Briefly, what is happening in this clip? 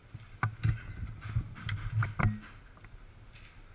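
Handling of an airsoft rifle and magazine with the player's gear: scattered clicks, knocks and rattles.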